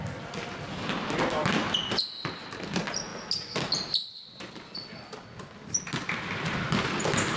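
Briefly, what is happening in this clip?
A basketball bouncing on a hardwood gym floor, sharp knocks again and again, echoing in a large hall.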